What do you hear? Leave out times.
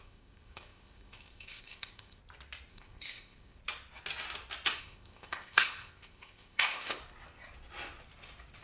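Irregular sharp clicks and clatter of hard plastic as a CD/tape player's housing is taken apart by hand and with a screwdriver.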